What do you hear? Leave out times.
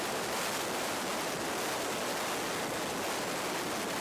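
Loud, steady rush of freefall wind blasting over a skydiving camera flyer's helmet-mounted camera microphone.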